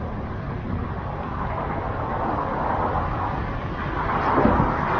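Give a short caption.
Street traffic: cars driving past.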